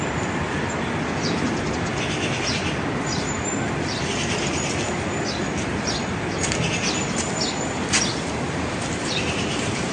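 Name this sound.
traffic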